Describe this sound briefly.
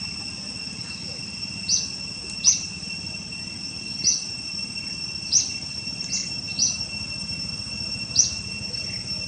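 Steady high-pitched insect drone.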